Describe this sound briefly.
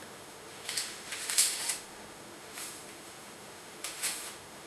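Paper towel and baking parchment rustling in a few short bursts as soft pastry rolls are lifted, blotted and set on a lined tray, over a faint steady hum.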